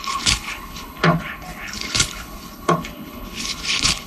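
Hop flowers being picked off the vine and dropped into a plastic tub: five sharp taps and knocks, about one a second.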